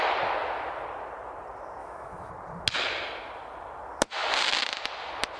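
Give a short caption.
Twin-shot roman candles firing: sharp reports in five pairs.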